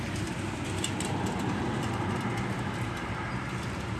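Road traffic: a motor vehicle running past, its steady rumble swelling a little midway and easing off.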